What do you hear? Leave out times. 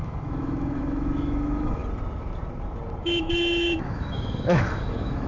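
Steady low rumble of a motorcycle riding through city traffic, with vehicle horns honking.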